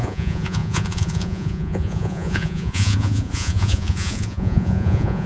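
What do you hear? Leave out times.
Ratchet wrench clicking in short runs as the drain plug on a Toyota AE86's rear differential is loosened.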